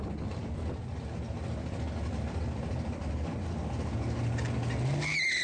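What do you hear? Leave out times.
Drag-racing vehicles rumbling steadily at the starting line.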